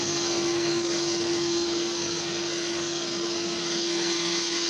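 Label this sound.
vacuum cleaner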